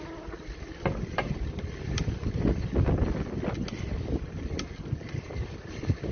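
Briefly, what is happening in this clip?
Bicycle rolling across a footbridge: a low rumble with scattered rattling clicks and knocks from the bike at irregular moments.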